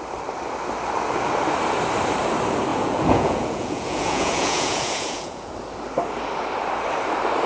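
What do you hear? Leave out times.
Storm waves breaking and washing up the shore.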